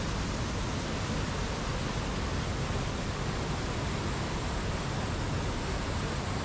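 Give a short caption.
Waterfall.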